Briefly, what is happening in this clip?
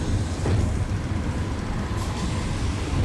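Eizan Cable funicular car running uphill on its track, a steady low rumble heard from inside the car, with a few sharp clicks along the way.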